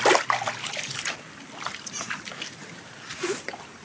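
A hand splashing and dabbling in shallow stream water: a quick cluster of small splashes in the first second or so, then a few faint ones near the end.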